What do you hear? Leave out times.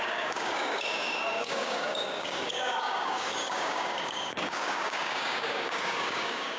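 Badminton rally on a wooden indoor court: sharp racket hits on the shuttlecock and footfalls and thuds on the floor, in an echoing sports hall with voices talking throughout.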